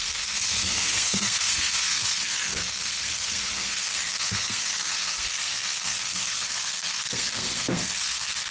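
Slices of venison sizzling steadily in hot oil in a cast iron skillet, with a few light knocks; the sharpest comes about seven and a half seconds in.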